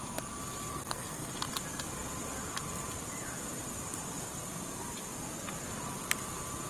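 Steady high-pitched insect chorus buzzing in the bush, with a few short clicks scattered through, the sharpest near the end.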